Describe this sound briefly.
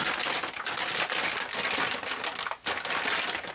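Large plastic zip bag full of loose resin model parts being lifted and handled: the bag crinkles while the hard resin pieces clatter and click against each other.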